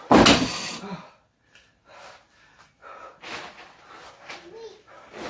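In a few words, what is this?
weight vest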